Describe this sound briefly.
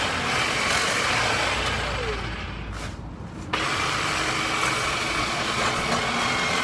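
Hedge trimmer running: a steady, high, hissing mechanical whine.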